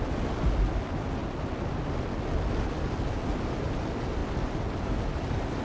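Steady rush of wind buffeting the microphone of a camera mounted on a motorcycle riding at speed, with no clear engine note through it.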